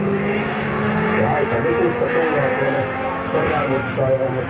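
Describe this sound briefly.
A pack of folkrace cars racing on the circuit, several engines revving up and down and shifting over one another.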